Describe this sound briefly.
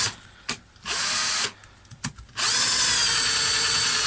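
Cordless drill boring a hole in a small wooden board, its motor whining in four runs with short stops between.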